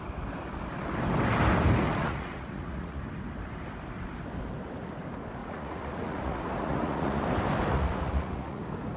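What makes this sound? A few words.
ocean waves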